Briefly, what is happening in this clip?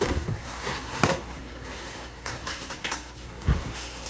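Paper towel rubbing and dabbing inside an opened inkjet printer as flooded ink is wiped out, with scattered small clicks and taps on its plastic parts. A low steady hum runs underneath.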